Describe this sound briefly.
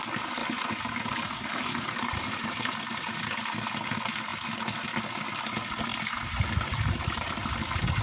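Water pouring in a steady stream from a garden hose and splashing onto a person bathing and the ground below.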